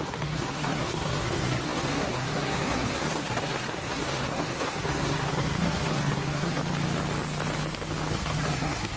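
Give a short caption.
Heavy rain pouring steadily, with thunder rumbling low.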